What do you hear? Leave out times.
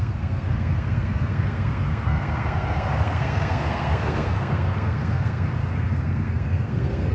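Steady low engine and exhaust rumble of a slow line of cruising cars and pickups.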